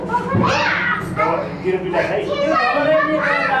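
Several voices talking over one another, some of them high and lively, like children's voices.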